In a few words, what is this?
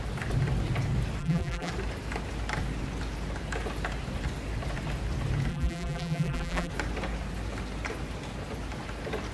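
mouse clicks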